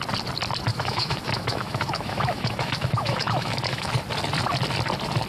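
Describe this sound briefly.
Wild turkeys pecking scattered corn off packed snow close to the microphone.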